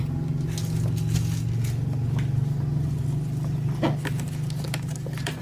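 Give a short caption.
Short scratchy, crinkling sounds of a hamster scrabbling about on the plastic and bubble wrap of its enclosure.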